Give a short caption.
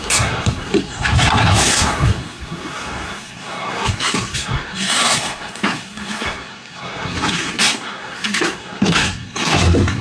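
Steel shovel scraping and chopping into rocky, gravelly soil and dumping it over corrugated plastic drain pipe: a rapid, uneven run of gritty scrapes and knocks. Heavy huffing and puffing of the person digging is close to the microphone.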